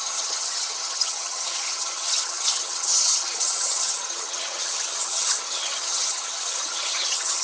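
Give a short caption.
Salon shampoo-bowl sprayer hissing as water runs over hair and scalp during a rinse.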